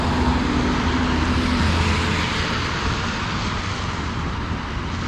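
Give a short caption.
Street traffic: motor vehicles passing close by.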